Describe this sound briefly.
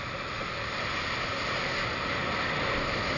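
Water rushing and hissing past stand-up paddleboards as they catch and ride a breaking wave.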